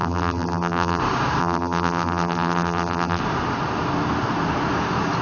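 Steady road-traffic noise from a busy multi-lane intersection: an even, continuous hum of passing cars with no single vehicle or event standing out.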